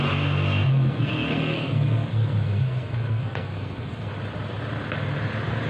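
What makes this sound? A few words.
motor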